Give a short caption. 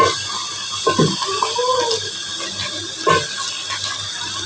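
Wooden spoon stirring chicken and green bell peppers in a metal pot, knocking and scraping against the pot.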